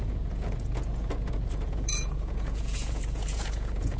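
Steady low hum of a car cabin, with small clicks of a metal spoon in a soup bowl. About two seconds in there is a brief sharper clink, followed by a short hissy stretch of eating noise.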